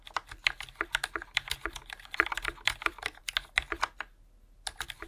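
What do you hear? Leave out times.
Steady fast typing on a custom 60% mechanical keyboard fitted with Gateron Ink V2 linear switches lubed with Krytox 205g0, a polycarbonate plate and GMK keycaps, with a few short pauses.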